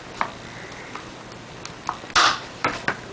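Light clicks and taps of packaging being handled, with one short, louder rustle about two seconds in.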